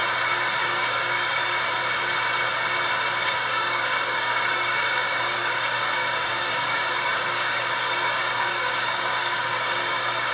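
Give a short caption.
Laser engraving machine running while it engraves a ring held in a rotary chuck: a steady whirring hum with several fixed tones over a hiss.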